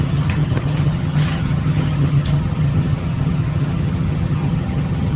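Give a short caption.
Interior of a CFL regional passenger train pulling out of a station at low speed: a steady low running rumble through the carriage.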